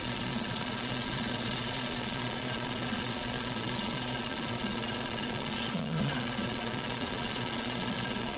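Small metal lathe running while an HSS tool bit takes a light cut on a stainless steel taper: a steady motor hum with a constant whine.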